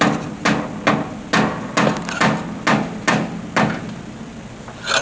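Steady metal knocks, about two a second, on a long steel bar set against the oxygen sensor at the exhaust manifold of a 2004 Honda Civic, each knock ringing briefly. They stop a little past three and a half seconds in, and a short scrape follows near the end.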